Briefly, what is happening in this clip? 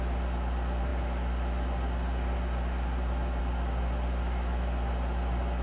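Monarch 10EE toolroom lathe running steadily with its spindle turning, a constant low hum with a machine whine above it.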